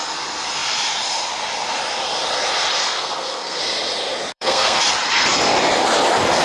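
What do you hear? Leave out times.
Jet engines of Eurofighter Typhoon fighters running steadily as the jets taxi.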